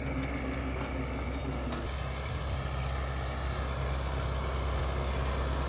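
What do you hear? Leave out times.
HMT 5911 tractor's four-cylinder diesel engine running steadily under load while pulling an 18-disc harrow through tilled soil.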